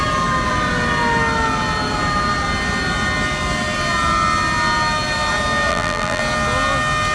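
Several horns and sirens sounding together to salute a ship's launch: a chord of held tones, some sliding slowly down in pitch over several seconds.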